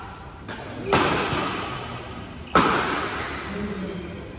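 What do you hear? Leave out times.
Badminton rackets hitting a shuttlecock during a doubles rally: a handful of sharp cracks at uneven intervals, echoing in a large metal-walled hall.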